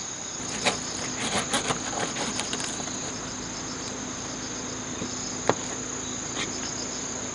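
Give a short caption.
A steady, high-pitched insect chorus chirring without a break.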